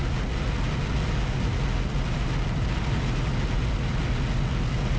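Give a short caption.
Steady low engine drone and road noise inside a vehicle cab driving in rain, with an even hiss of rain and wet tyres.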